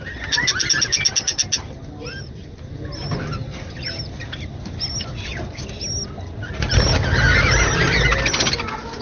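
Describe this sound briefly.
Budgerigars chirping and chattering.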